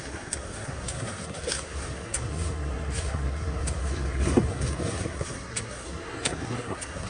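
Crisp snaps and crunches of celery stalks being cut at the root with a field knife, a sharp click every half second or so, over a steady low outdoor rumble.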